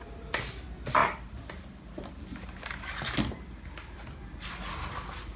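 Plastic snack wrapper crinkling, then notebooks and a folder being picked up and handled, in several short rustling bursts.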